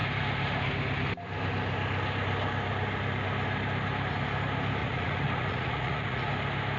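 Off-road 4x4's engine running steadily at low revs, with a brief dropout in the sound about a second in.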